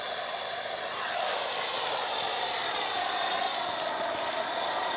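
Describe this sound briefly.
Pressure washer spraying through a foam cannon, a steady rushing spray over the machine's running motor, whose whine wavers in pitch.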